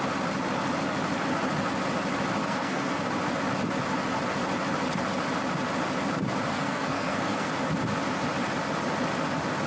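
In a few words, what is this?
truck engine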